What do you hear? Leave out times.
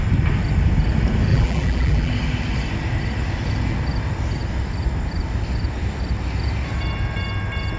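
Approaching CN freight train led by an EMD SD70M-2 diesel locomotive: a low engine rumble that grows steadily louder.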